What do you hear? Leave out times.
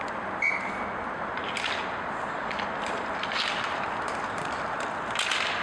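Inline roller hockey play: a steady hiss of skate wheels and rink noise, broken by several sharp clacks of sticks and puck hitting each other and the floor or boards.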